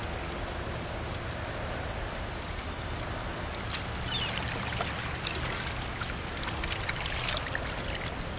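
Light water splashing and dripping around a kayak as a hooked bass is brought up beside it, with one louder splash near the end as the fish thrashes at the surface.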